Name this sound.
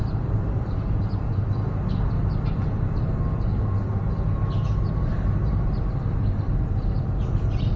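traffic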